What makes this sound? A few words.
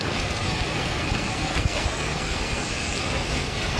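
wind noise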